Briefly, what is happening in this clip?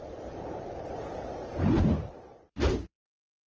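Sound-design whooshes: a steady low rushing noise.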